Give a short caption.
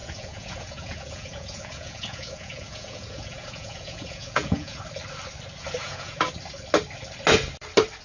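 Machete blade chopping into green bamboo poles: a series of sharp, irregular knocks.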